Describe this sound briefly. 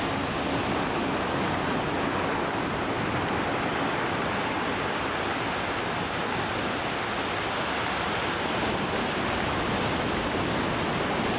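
Steady rushing wind noise on the microphone. Under it.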